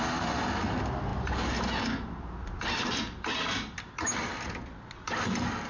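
Champion 10,000 lb electric winch motor running in bursts, switched on and off several times from a wireless remote: a longer run, then a few shorter ones that start and stop abruptly.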